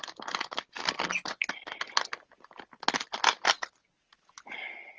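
A rapid run of close clicks and scratches, several a second, stopping about four seconds in, then a short hiss with a faint steady tone near the end.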